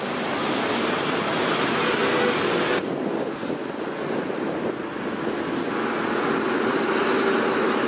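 Diesel engine of a KAMAZ-chassis truck crane running steadily, a dense rushing mechanical noise with a faint steady whine in it. The sound changes abruptly about a third of the way in.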